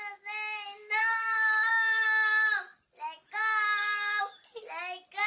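A young girl singing, holding high notes mostly on one pitch in short phrases with brief gaps between them; the longest note is held for about a second and a half.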